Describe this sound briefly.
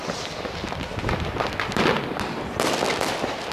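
New Year's Eve fireworks and firecrackers going off all around.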